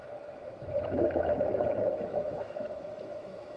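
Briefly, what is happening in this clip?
Scuba regulator breathing heard underwater.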